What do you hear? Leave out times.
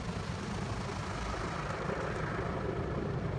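Automatic car wash heard from inside the car: a steady low rumble.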